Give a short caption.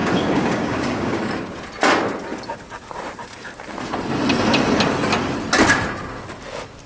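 Corrugated steel barn door sliding on homemade rollers made from old motor pulleys.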